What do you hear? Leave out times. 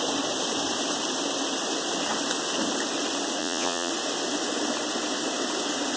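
Steady rush of flowing stream water, even and unbroken, with a few faint clicks.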